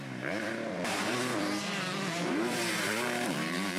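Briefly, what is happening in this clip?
KTM motocross bike engine revving hard, its pitch repeatedly climbing and falling as the rider accelerates, shifts and backs off through turns.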